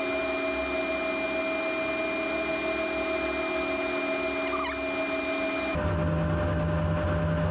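Metal lathe running while a small twist drill in the tailstock chuck bores into the hub of a cast hand wheel where it meets a stainless shaft: a hole for a locking pin. A steady whine over a hiss of cutting changes abruptly about five and a half seconds in to the lathe's lower motor hum, and there is a single click near the end.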